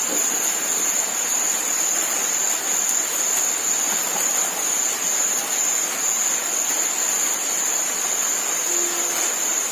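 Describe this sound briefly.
Crickets trilling steadily at night, a continuous high-pitched drone over a faint hiss.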